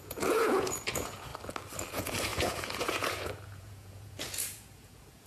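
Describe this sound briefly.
Hands handling a silicone duck zip pouch and a small plastic bottle.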